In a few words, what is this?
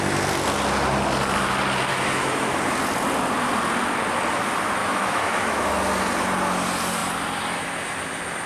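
vehicle engine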